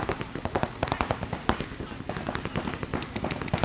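Paintball markers firing in rapid, overlapping strings of sharp pops, several guns shooting at once, the shots thinning a little midway.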